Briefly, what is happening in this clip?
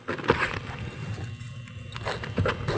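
An asphalt shingle being scraped and scored with a knife along a straight edge: a few loud, gritty scraping strokes.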